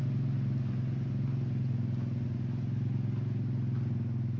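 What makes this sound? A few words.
rumble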